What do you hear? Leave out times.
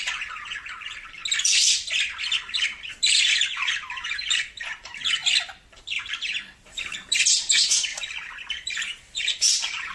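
Pet budgerigars chattering and squawking.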